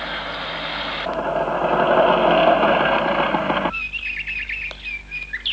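A steady rushing noise that cuts off abruptly about three and a half seconds in, followed by small birds chirping in quick runs of short high notes.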